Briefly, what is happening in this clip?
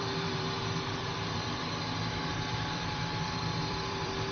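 Matsuura five-axis CNC vertical machining center running, heard from inside its enclosure on the trunnion table: a steady machine hum with whining tones from the axis drives.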